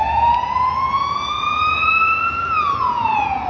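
Emergency vehicle siren sounding a slow wail: one long rise in pitch over nearly three seconds, then a quicker fall.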